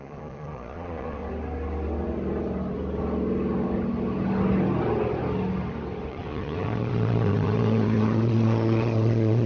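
Propeller-driven firefighting planes flying low overhead: a steady engine drone that swells, eases briefly, then grows loudest near the end, its pitch falling as a plane passes.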